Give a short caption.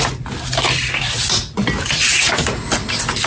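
Paper trimmer being worked: sharp clicks and knocks from its sliding blade carriage, a scraping rasp as the blade runs along a strip of designer paper, and paper being shifted on the trimmer bed.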